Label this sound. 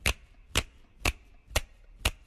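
ticking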